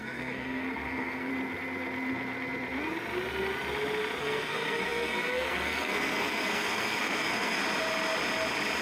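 Electric stand mixer whisking egg whites and sugar into meringue. The motor runs steadily, then its whine rises in pitch from about three to six seconds in as the speed is turned up, and holds at the higher speed.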